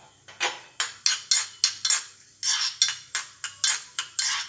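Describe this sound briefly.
A metal spoon tapping and scraping against a small steel tempering ladle, stirring cashews as they fry in ghee.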